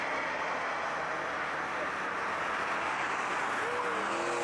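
Corvette V8 race engines running at speed on a circuit, with steady engine and tyre noise. Near the end, engine notes bend up and down as more cars come closer.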